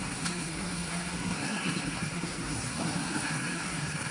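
Heavy diesel engines running steadily with an even, low hum: a Sany hydraulic excavator working its bucket and a concrete mixer truck beside it.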